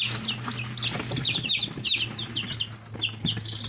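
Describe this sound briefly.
A brood of newly hatched chicks peeping continuously: many high, short, falling peeps overlapping in a constant chorus.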